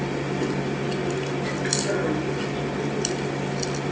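Potato chips crunching as they are chewed, a few short sharp crunches over a steady low hum.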